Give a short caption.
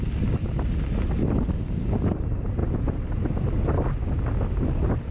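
Wind buffeting a camera microphone on a downhill mountain bike at speed, a loud steady low rumble, with tyres crunching over dirt and gravel and the bike rattling over bumps.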